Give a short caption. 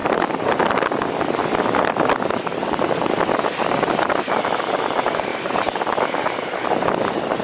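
Rushing airflow on the microphone of a paramotor gliding with its engine cut.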